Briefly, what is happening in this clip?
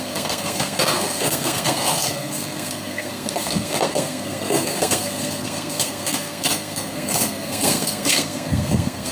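A knife blade cutting and scraping along packing tape on cardboard boxes.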